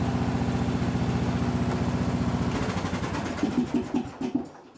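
Craftsman lawn tractor engine idling steadily, then shut off: its firing slows and stumbles with a few uneven pops, and it stops about four and a half seconds in.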